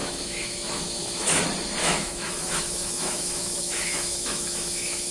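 A person eating with her fingers: chewing and small mouth noises, with one short sharp noise about one and a half seconds in and smaller ones just after, over a steady hum and hiss.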